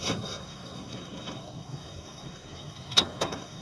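Light metallic clicks from hand work on a tractor's hydraulic lift control lever linkage and its rod nuts, with a sharper click a little after three seconds.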